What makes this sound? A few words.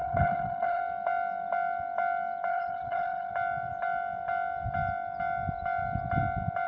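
crossing bell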